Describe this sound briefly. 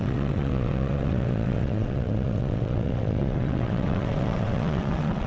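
Clone kart's single-cylinder four-stroke engine running hard on track.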